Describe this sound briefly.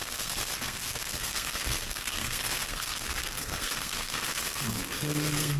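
Clear plastic shaker bag of seasoned breading mix crinkling and rustling without a break as it is shaken and squeezed by hand to coat pork chops.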